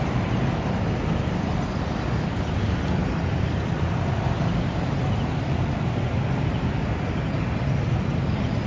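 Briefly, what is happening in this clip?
Steady low rumble of distant city traffic.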